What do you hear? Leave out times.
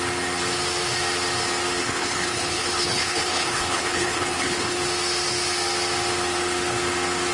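Tormach PCNC 1100 CNC mill's spindle running as a small end mill cuts a tapered hole in aluminum: a constant machine whine of several held tones over an even hiss.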